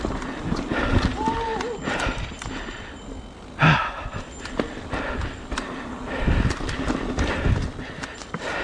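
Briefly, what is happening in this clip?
Mountain bike riding over a rough, leaf-covered dirt trail, with a steady stream of irregular knocks and rattles from the bike as the wheels hit bumps and roots, over the rumble of the tyres on the ground.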